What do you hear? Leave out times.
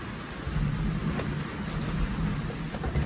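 Hollow plastic toy stove being handled and tipped on its side on a tabletop: low rubbing and bumping with a few sharp plastic clicks.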